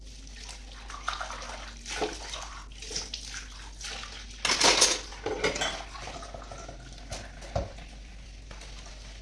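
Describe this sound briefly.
Dishes being washed by hand at a sink: plates, glasses and a ladle clinking and clattering against each other and a stainless steel tray, with tap water splashing. It goes in irregular knocks, with a few louder bursts of splashing and clatter spread through.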